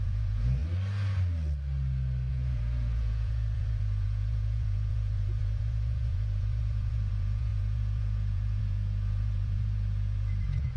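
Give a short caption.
Honda Accord Euro's 2.4-litre four-cylinder idling through a Buddyclub cat-back exhaust with its silencers removed.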